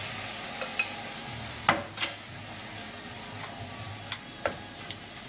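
A frying pan of onions with milk and smoked haddock just tipped in, sizzling steadily while it is stirred. A few sharp clinks and knocks of utensil and dishes against the pan, the loudest about one and a half seconds in.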